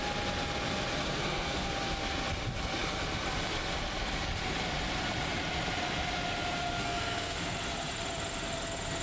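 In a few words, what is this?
helicopter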